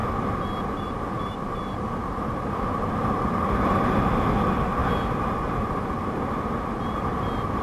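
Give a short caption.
Steady wind rushing over the camera's microphone as a paraglider glides through the air. Faint short high beeps sound now and then, a few at a time.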